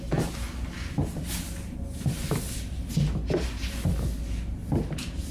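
Footsteps and rummaging: scattered light knocks and rustles, irregular and about one or two a second, as people move about a cluttered room searching through things, over a low steady hum.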